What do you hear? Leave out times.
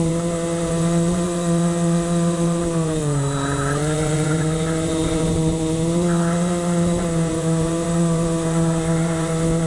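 Lumenier QAV540G quadcopter's four electric motors and propellers buzzing in flight, heard from the GoPro on board.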